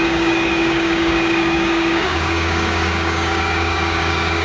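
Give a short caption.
Nomura NN32YB2 CNC Swiss-type lathe running.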